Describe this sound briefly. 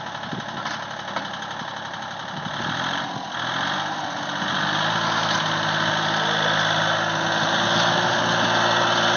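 Iseki TU 185 compact tractor's 23 hp three-cylinder diesel engine running steadily while the tractor pushes snow with a front blade.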